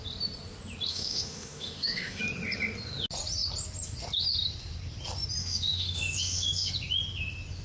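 Several songbirds chirping and singing in quick, overlapping high calls, over a steady low rumble.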